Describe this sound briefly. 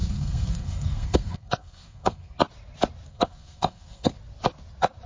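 A knife chopping green leaves on a wooden board.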